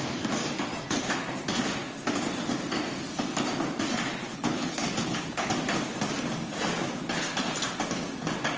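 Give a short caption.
Steady clattering din of wire-mesh panel factory machinery, full of sharp, irregular metallic clicks.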